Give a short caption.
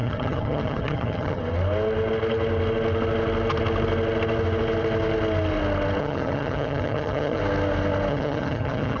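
Speedboat engine running under way, its pitch stepping up and down several times as the throttle changes, over a steady rush of wind and water.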